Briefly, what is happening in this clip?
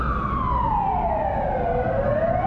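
Emergency vehicle sirens wailing.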